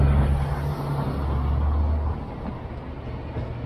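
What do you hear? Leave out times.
Two freight trains of cement hopper wagons and loaded aggregate wagons passing, with a steady low rumble.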